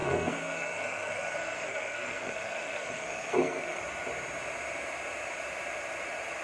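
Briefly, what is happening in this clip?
Craft heat tool blowing steadily over wet watercolour on a card, drying the paint.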